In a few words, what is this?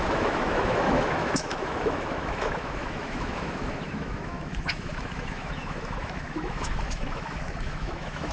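wind and waves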